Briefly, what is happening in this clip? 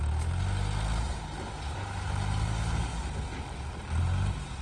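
Motor vehicle engine running, a deep rumble that swells and fades in loudness.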